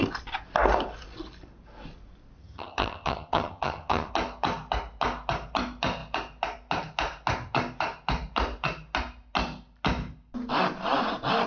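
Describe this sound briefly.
A few knocks of wood being set down.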